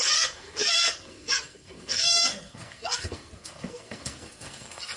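Goats bleating: several short, wavering calls in quick succession, the loudest a little over two seconds in.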